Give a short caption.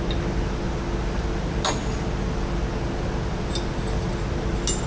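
Metal tooling and parts clinking on a valve seat machine.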